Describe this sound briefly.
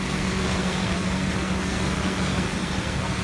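Wind and small waves at the lakeshore, under a steady low hum.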